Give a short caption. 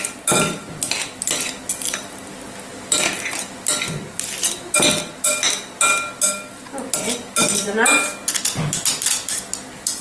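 Metal cutlery clinking and scraping against a glass mixing bowl as cooked spaghetti is chopped inside it: a rapid, uneven run of clicks, many with a brief ring from the glass.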